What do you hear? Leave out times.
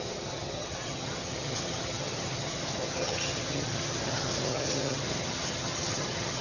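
Steady hum and hiss of refrigerated freezer cases running, with faint voices in the background and a few light clicks and plastic-bag handling sounds.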